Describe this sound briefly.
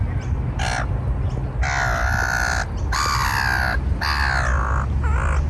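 Harsh, caw-like bird calls.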